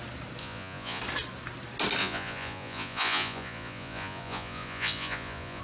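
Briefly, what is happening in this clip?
Kitchen dishes and utensils clinking and clattering as bowls, plates and chopsticks are handled and set down on the counter: about eight sharp, irregularly spaced knocks over a faint steady hiss.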